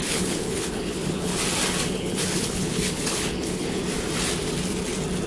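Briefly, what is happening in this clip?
Thin plastic shower cap crinkling and rustling in irregular crackles as it is pulled over hair and tucked around the ears, over a steady low hum.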